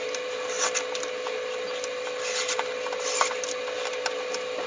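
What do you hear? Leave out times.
Electric fan being reassembled by hand: scattered clicks, knocks and scraping of its plastic parts being handled and fitted back together, over a steady faint tone.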